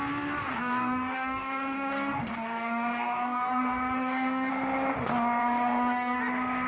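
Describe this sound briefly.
Rally car engine held at high revs.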